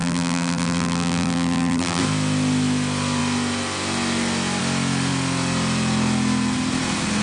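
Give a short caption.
Ducati 1299 Panigale's 1285 cc L-twin engine running hard on a dyno rolling road.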